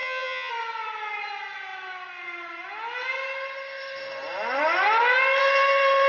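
Air-raid siren wailing: a steady tone that slides down in pitch over about two seconds, then rises back up to the same pitch and holds, louder near the end.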